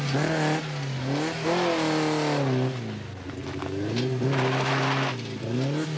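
Vauxhall Chevette rally car's 2.3-litre 16-valve four-cylinder engine revving at full effort on a rally stage, the revs climbing and falling, dropping sharply three times and climbing again.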